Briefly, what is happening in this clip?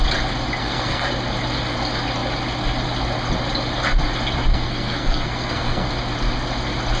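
Water running steadily into an acrylic aquarium sump as it is filled for a leak test.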